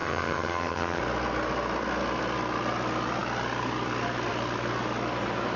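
JCB backhoe loader's diesel engine running steadily as the machine drives slowly past close by, its pitch rising slightly about two-thirds of the way through.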